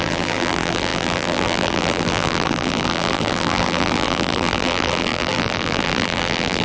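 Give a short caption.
Steady rushing noise of a long double-stack container freight train rolling past, with no horn or clear wheel rhythm.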